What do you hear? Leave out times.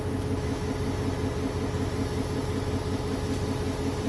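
Diesel-electric locomotive running at a steady low idle.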